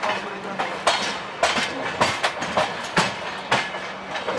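Train wheels clattering over rail joints and points as the coach rolls through a station yard: sharp, uneven clacks about twice a second over a steady low hum.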